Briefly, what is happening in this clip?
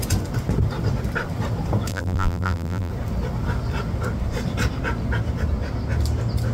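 Dogs panting, a sign of cooling down in the heat.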